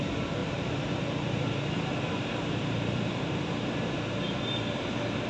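Heavy excavator's diesel engine running steadily at a constant pitch and level.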